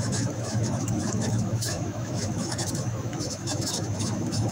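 Ballpoint pen writing on notebook paper: faint, irregular scratching of the pen strokes.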